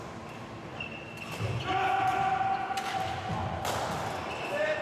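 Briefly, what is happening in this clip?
Badminton in a large, echoing sports hall: sharp racket strikes on the shuttlecock and high squeaks of court shoes on the floor, with voices in the hall.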